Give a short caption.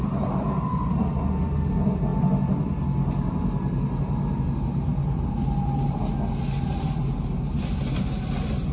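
Cabin running noise of a Kyushu Shinkansen train at speed: a steady rumble of wheels and track.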